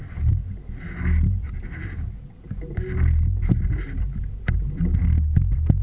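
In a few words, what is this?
wind noise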